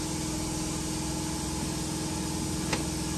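Steady mechanical hum with a low drone, unchanging throughout, and a single sharp click about two and a half seconds in.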